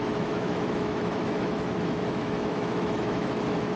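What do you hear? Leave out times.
Engine-driven generator set running at a steady speed: a constant hum with one steady tone over a machine-room rush, the governor's stability having just been trimmed against fast hunting.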